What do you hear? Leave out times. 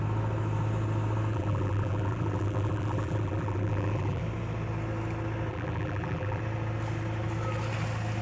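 JCB 3DX backhoe loader's diesel engine running steadily close by while the backhoe arm scoops water.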